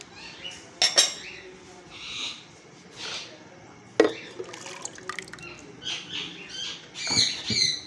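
Glass blender jar knocking against a bowl as a thick, wet paste of ground onion, tomato and yogurt is tipped and shaken out of it: a few sharp clinks, with soft wet slopping sounds in between.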